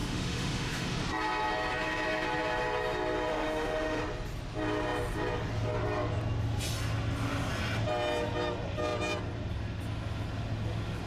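Union Pacific freight locomotive air horn sounding a chord: one long blast starting about a second in, then several shorter blasts, a last group near the end, over a steady low rumble.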